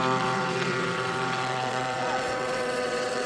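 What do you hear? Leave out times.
Engine of a 50cc radio-controlled flying-pipe model aeroplane running steadily in flight, a continuous propeller drone that holds its pitch.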